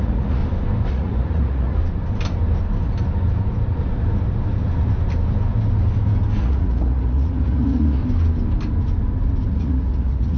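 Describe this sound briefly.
Vintage tram running, heard from inside the driver's cab: a steady low rumble of the motors and wheels on the rails with a faint steady whine, and frequent clicks and knocks throughout.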